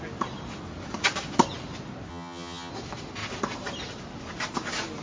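Tennis ball struck by rackets and bouncing on the court during a doubles rally: irregular sharp pops, the loudest about a second in.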